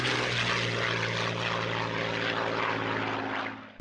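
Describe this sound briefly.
Propeller aircraft engine running steadily.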